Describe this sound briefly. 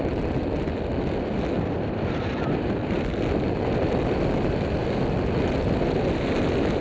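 Steady rush of wind over the microphone from the airflow of a tandem paraglider in gliding flight.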